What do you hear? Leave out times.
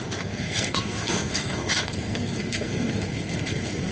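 A knife cutting raw jackfruit bulbs over a steel plate: scattered light clicks and taps over a faint steady hiss.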